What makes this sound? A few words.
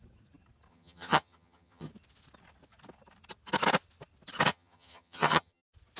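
cordless drill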